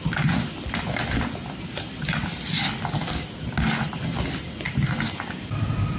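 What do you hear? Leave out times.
A hand squeezing and mixing chopped raw vegetables on a plate: irregular wet crunching and rustling.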